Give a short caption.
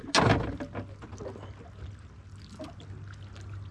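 Water lapping and sloshing against a small boat's hull over a steady low rumble.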